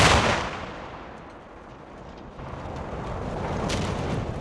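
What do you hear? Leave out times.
Pyrotechnic explosions at a wooden house.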